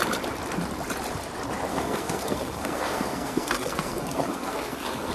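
Sea waves washing steadily against the shore, an even wash of surf noise.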